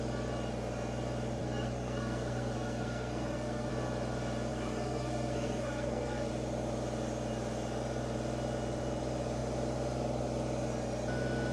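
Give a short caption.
Kubota BX25 compact tractor's three-cylinder diesel engine running at a steady speed as the tractor is driven slowly.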